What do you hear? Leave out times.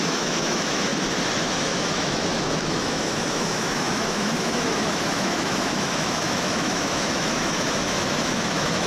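Fast mountain river rushing steadily over rocks through whitewater rapids.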